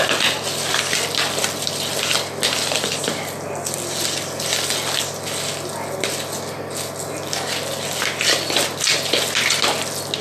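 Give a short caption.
A fork mashing a raw burger mince mixture in a plastic bowl: irregular clicks and taps of the fork against the plastic, over a steady low hum.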